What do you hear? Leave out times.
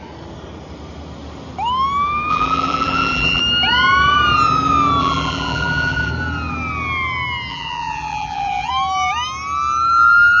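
Fire engine sirens wailing.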